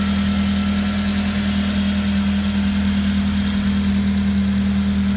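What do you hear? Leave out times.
Subaru Sambar kei truck's engine idling steadily.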